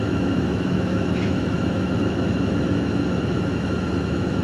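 A steady mechanical hum with a few faint held tones, and a brief faint tick about one and a half seconds in.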